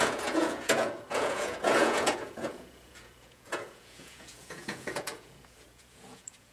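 Metal clattering and scraping as the heater's reflector and element panel is worked into its sheet-metal case, loudest in the first three seconds. A few lighter clicks and taps follow.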